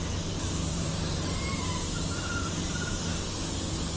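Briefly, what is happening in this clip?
Gravity-feed spray gun hissing steadily as it lays a wet coat of matte black paint, with a steady low hum underneath.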